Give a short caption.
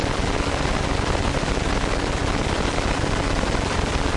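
Steady hiss across the whole range with a faint low hum under it.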